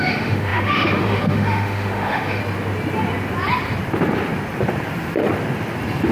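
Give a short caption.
A single aerial firework shell bursts with a loud bang.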